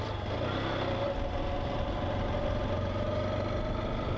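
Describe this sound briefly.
Motorcycle engine running steadily at low riding speed.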